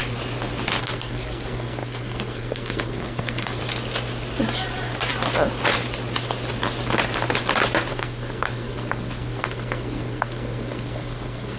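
Toy track packaging being opened by hand: faint crinkling and tearing with scattered small clicks and rustles, over a steady low hum.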